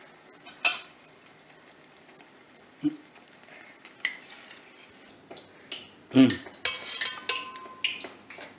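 Malpua frying in hot oil in an aluminium kadai with a faint steady sizzle, and a couple of knocks of a perforated slotted spoon. From about halfway, steel tongs clink and clatter against a steel pot.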